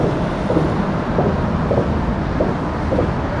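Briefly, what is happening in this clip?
Steady low rumbling noise.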